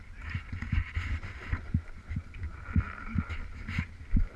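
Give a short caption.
Skis or a snowboard running downhill over packed snow: a steady scraping hiss of edges on snow over a low rumble of wind on the microphone.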